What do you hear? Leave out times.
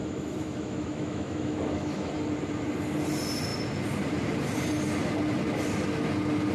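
A passenger train of LHB coaches pulling in along a station platform.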